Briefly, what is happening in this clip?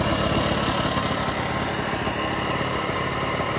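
Rebuilt Toro snowblower two-stroke engine on a homemade minibike, running fresh after a top-to-bottom rebuild.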